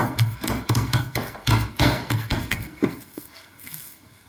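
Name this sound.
kitchen table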